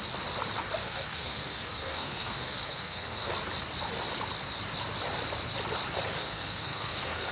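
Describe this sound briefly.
Insects chirring in a steady, high-pitched chorus.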